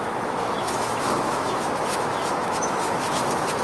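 A dog gnawing and crunching on a T-bone steak: irregular short clicks over a steady background hiss.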